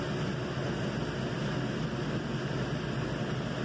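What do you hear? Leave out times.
Valley Metro light rail car running along the line, heard from inside as a steady low rumble.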